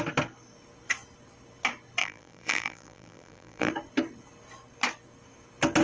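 Irregular clicks and taps of a metal measuring spoon knocking and scraping inside a small spice jar as spice is scooped out, with a quick run of louder taps near the end.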